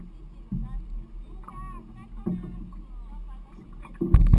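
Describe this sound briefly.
Canoe hull scraping and knocking over riverbed stones as it is hauled through shallow water, in loud irregular spells with quieter gaps between.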